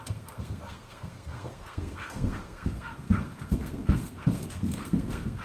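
Footsteps going down carpeted stairs, about two steps a second and louder from about halfway through, with a dog breathing hard.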